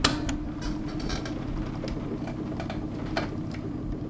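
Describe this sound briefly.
A run of sharp knocks and clicks at irregular intervals, about eight in all, over a steady low hum.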